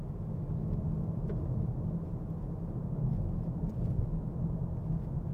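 Steady low road and tyre rumble inside the cabin of a 2024 Audi Q2 driving over a bumpy road, with a few faint knocks from the bumps, which the suspension is soaking up well.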